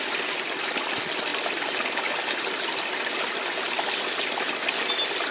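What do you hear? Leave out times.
Steady trickling, running water, even and unbroken.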